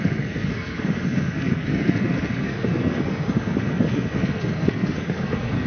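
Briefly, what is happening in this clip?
Motorcycle engine running steadily while riding, heard mostly as a low rumble.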